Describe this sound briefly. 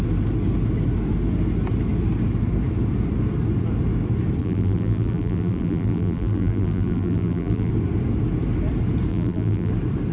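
Steady low drone of jet engine and airflow noise heard inside the cabin of a Boeing 737-800 in flight.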